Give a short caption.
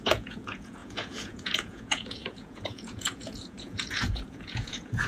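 Close-miked fingers mixing cooked white rice with curry on a wooden board, a run of irregular short clicks and squishes.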